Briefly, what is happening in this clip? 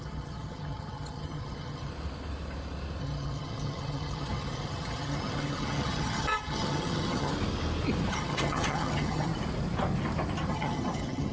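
Pickup truck engine and towed boat trailer driving past.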